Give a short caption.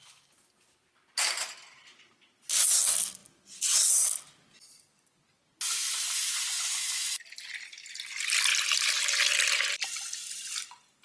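Tap water running into an aluminium pot: a steady rush that cuts off suddenly, after three short, loud rushes of noise. Later, water poured from a plastic bowl splashes onto potted plants.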